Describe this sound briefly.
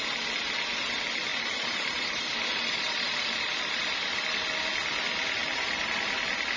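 Sawmill machinery running steadily, a constant motor drone with no change in speed.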